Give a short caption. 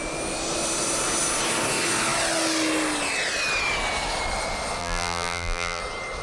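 Scale RC Pilatus PC-21 model's turboprop engine at take-off power.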